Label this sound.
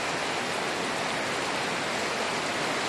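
rain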